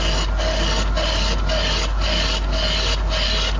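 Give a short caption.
A wood lathe running with a steady whine while a hand-held turning tool cuts the spinning wooden blank.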